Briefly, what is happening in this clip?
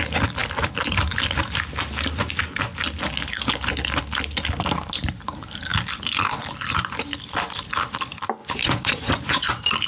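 Close-miked chewing with wet, smacking mouth sounds.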